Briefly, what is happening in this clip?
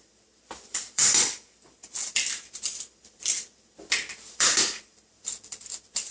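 Eggs being cracked into a small glass bowl: a series of short, sharp cracks and taps of shell.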